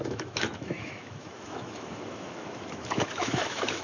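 Wind buffeting the microphone over water lapping at a kayak hull, with a few sharp knocks near the start and a quick cluster of them about three seconds in.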